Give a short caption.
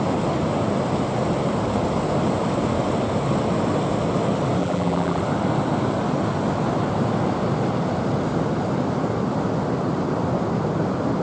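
Small mountain burn rushing over boulders.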